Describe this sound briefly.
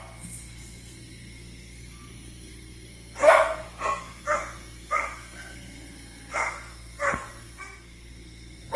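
Small dog barking in short, sharp barks.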